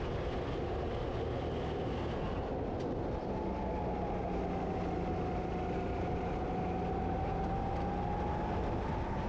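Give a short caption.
Go-kart engine running at racing speed, heard onboard.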